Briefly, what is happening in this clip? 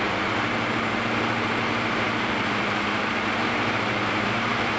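Steady in-flight cabin noise of a Diamond DA42 Twin Star: the twin engines and propellers hum low and even over a broad rush of air.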